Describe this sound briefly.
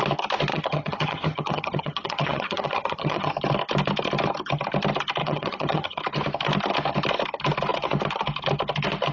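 Fast, continuous typing on a custom keyboard with Gateron Silent Brown switches in a wooden case, at about 113 words a minute: a dense patter of damped keystrokes, picked up through an earphone microphone.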